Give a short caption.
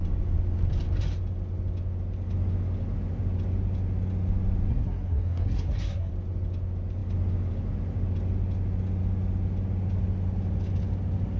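Steady drone of a van's engine and tyres on the road, heard from inside the cab while driving, with a few brief clicks or rattles.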